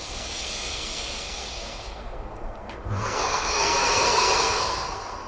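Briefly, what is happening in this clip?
A man's slow, paced breathing, about five full breaths.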